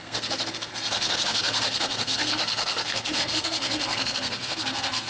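Coconut husk fibre rubbed over pastel on paper in quick, repeated scratchy strokes, blending the colour; it grows louder about half a second in.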